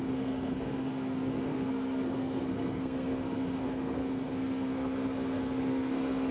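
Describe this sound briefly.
Motorboat engine running steadily at speed while towing a water-skier, a constant hum, under a steady rush of wake water and wind.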